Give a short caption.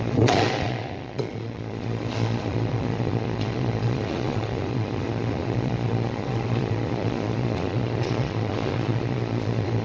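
Steady low hum of cutting-room refrigeration machinery.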